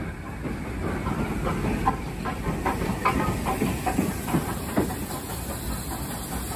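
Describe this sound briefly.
BR Standard Class 2MT steam locomotive moving light engine, hissing steam, with a run of clicks over the rail joints, fading as it draws away.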